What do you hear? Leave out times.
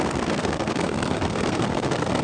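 Helicopter heard from inside the cabin: continuous rotor chop and engine drone with wind noise.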